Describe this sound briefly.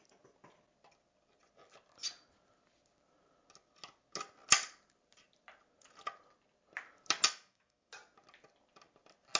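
PLA support material being snapped and pulled off a 3D-printed mask by hand.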